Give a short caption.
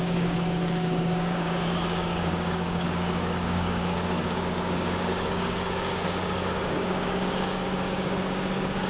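Bus engine running at a steady cruise, heard from inside the cabin: an even low drone with road noise underneath.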